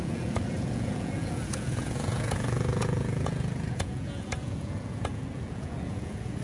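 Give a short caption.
A cleaver chopping a rohu fish on a wooden log chopping block.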